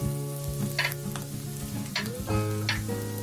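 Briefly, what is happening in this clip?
Butter and chopped garlic sizzling in a nonstick frying pan while being stirred with tongs, which click against the pan several times.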